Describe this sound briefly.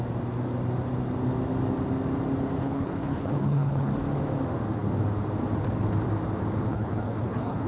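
Volkswagen Gol G3 heard from inside the cabin while lapping a race track.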